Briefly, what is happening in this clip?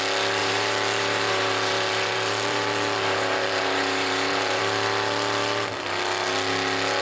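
Cadillac V8 of an old International pickup mud truck running hard at high revs under load in deep mud, its pitch wavering up and down.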